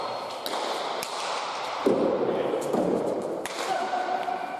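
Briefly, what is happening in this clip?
Basque pelota rally: the ball hit again and again and smacking off the walls and floor of an indoor court, each impact echoing in the hall, with players' voices calling out between shots.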